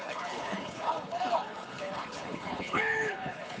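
Spectators' voices overlapping, calling out and shouting as a football play runs, with one long held shout about three seconds in and a shout of "Get…" at the very end.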